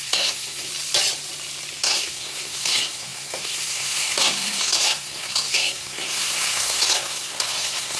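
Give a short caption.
Cut green beans and garlic sizzling in butter and oyster sauce in a thin metal wok, stirred with a metal spatula that scrapes and clicks against the pan at irregular moments.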